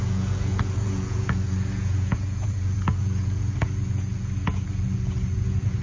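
Sharp taps on pavement, about one every three-quarters of a second, over a steady low hum.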